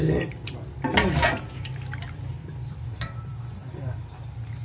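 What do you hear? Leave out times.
Metal ladle scooping and pouring thick laksa gravy in a pot, with a few short sloshing splashes over a steady low hum.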